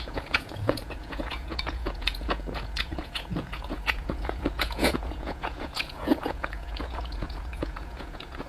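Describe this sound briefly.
Close-miked chewing and biting of rice and stir-fried food: a dense, irregular run of small wet clicks and smacks.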